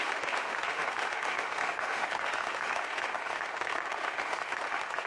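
Audience applause: a dense, steady patter of many hands clapping, with a few single claps sharper than the rest.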